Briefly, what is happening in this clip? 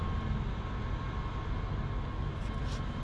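Diesel freight locomotive engine running steadily.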